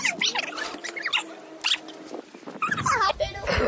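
A person's short, high-pitched squealing vocal sounds, several in a row, rising and falling in pitch: a reaction to the burning heat of an extremely hot chili chip.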